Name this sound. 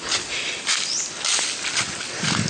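footsteps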